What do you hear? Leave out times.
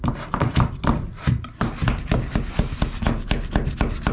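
Hand sanding with 80-grit sandpaper over cured filler patches on a fiberglass boat hull: rapid back-and-forth scraping strokes.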